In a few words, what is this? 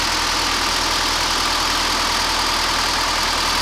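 diesel engine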